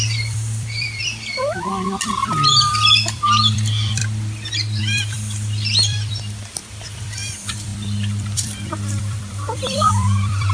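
Backyard chickens calling, with many short high chirps and two longer rising calls, over a steady low hum.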